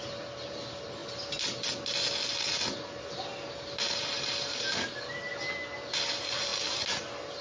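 Electric arc welding: the arc crackles and sputters in three bursts of about a second each, with a steady thin hum underneath.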